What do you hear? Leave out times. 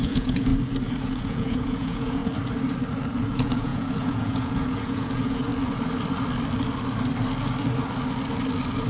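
Ride-on backyard-scale train running along its track, a steady mechanical drone of the locomotive and its wheels on the rails.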